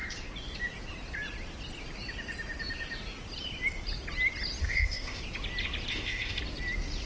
Chernobyl Zone, Ukraine - Malenki-Minki / Storm
the end of storm in the Chernobyl Zone.
Zoom H4, soundman